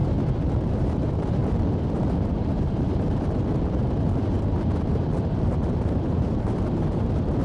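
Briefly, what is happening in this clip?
Steady rush of wind on the microphone held out of a moving passenger train's window, over the low running rumble of the carriages on the rails.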